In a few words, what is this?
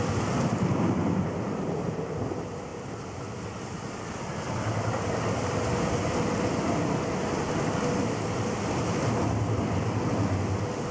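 rain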